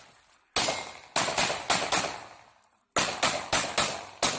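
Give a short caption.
Glock 17 9mm pistol fired in quick strings during a practical-shooting run, about fourteen shots in all, each trailing off in echo. There are two fast bursts of five or six shots.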